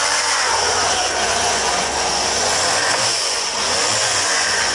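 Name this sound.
chainsaw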